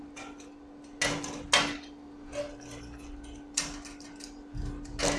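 Small steel parts and hand tools clinking and scraping on a steel work table as they are handled, about five sharp knocks spread through, over a steady hum.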